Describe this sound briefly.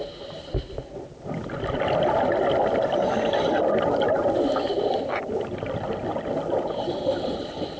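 A diver breathing underwater.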